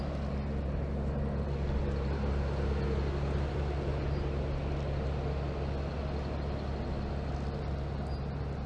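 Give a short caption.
Large tractor's diesel engine running steadily at a constant speed.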